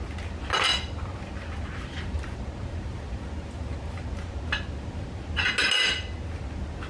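A metal utensil clanking and scraping against a skillet of ground meat: two loud clatters, about half a second in and again about five and a half seconds in, with a few light taps between.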